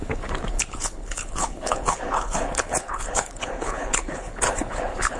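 Close-miked chewing with many short, sharp crunches: a person eating with a full mouth.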